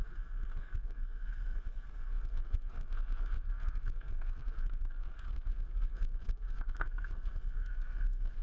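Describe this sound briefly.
A mountain bike riding fast down a rocky, stony trail, heard from a helmet-mounted camera: a constant low wind rumble on the microphone, tyres crunching and the bike rattling over loose stones and rock slabs, with a steady high buzz throughout.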